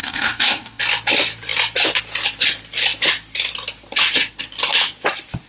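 Scissors cutting a folded sheet of printer paper along its crease: a quick, fairly even run of short, crisp snips, with a louder one near the end.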